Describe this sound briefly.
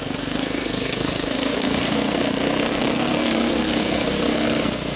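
Dirt bike engine running under load along a trail, its pitch rising and falling with the throttle.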